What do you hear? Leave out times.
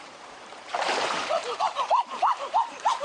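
River water splashing and sloshing as a person wades and thrashes his arms through it.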